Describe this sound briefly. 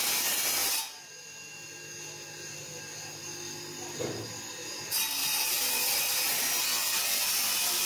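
Motor-driven 150 mm stone-cutting disc sawing through a fossilized giant clam shell block: a steady grinding whine over the motor's hum.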